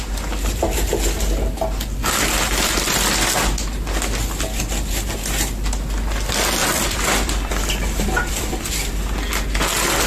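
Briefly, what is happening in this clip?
Garlic cloves clattering against a stainless steel pot as they are scooped out by hand, and plastic sandwich bags rustling as they are opened and filled, in irregular bursts.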